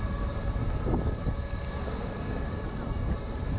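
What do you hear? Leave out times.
A rail vehicle running close by: a steady low rumble with faint, steady high whining tones over it.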